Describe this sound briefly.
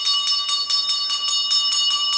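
A ritual hand bell rung continuously with fast, even strokes, its high ringing tone held throughout, as it is during a puja offering of incense.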